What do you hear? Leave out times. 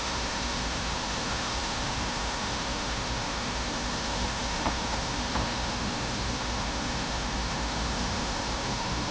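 Sliced onions frying in hot oil in a pot, a steady sizzling hiss.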